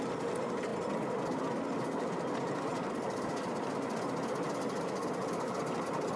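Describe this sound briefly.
Miniature steam railway train under way, heard from a riding car: wheels running on the track with a steady rumble.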